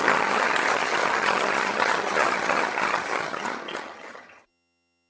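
Crowd applauding, a dense patter of many hands clapping that fades out and stops about four and a half seconds in.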